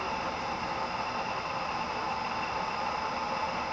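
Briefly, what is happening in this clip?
Vertical milling machine running steadily, its spindle and motor giving an even whine with several fixed tones. Three brief clicks come through it.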